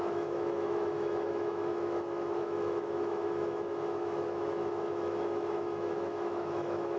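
Spindle moulder (wood shaper) running free at speed between cuts, a loud, steady hum with a constant tone.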